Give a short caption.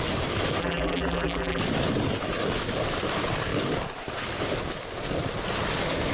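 Wind rushing over the microphone together with a snowboard scraping and chattering through chopped-up snow on a fast downhill run.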